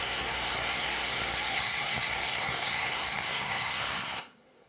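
Makita XDT16 and DeWalt DCF850 cordless impact drivers hammering rapidly as they drive long screws into timber. The hammering stops suddenly about four and a half seconds in as the screws seat.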